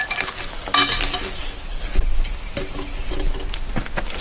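Scattered metallic clinks and knocks, with one sharp strike about a second in, from handling a steel log-rolling bar, over a low rumble.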